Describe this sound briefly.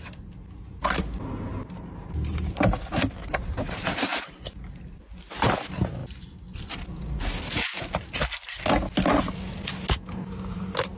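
Close-miked eating and food-handling sounds in quick cuts: sharp crunches, clicks and rustles of paper and foil packaging.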